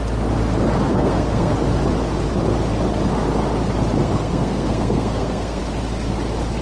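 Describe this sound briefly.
Thunderstorm.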